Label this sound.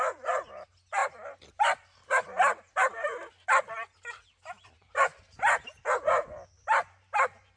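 dog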